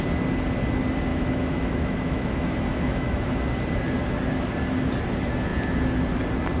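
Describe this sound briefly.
Chu-Kuang express passenger train of orange-and-cream coaches rolling slowly along the platform and braking to a stop.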